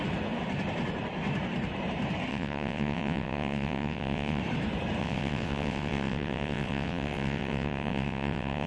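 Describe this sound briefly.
Indian Railways LHB passenger coaches passing close at speed. A loud, steady rush of wheels on the rails and coach bodies going by.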